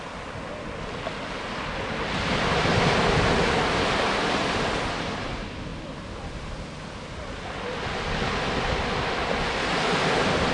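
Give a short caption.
Small waves breaking and washing up a sandy beach.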